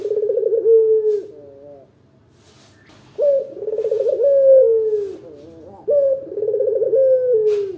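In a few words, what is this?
dove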